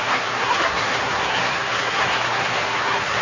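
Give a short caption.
River water flowing: a steady, even rush with no breaks, over a faint low steady hum.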